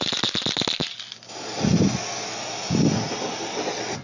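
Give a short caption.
Aerosol can of black gloss spray paint shaken hard.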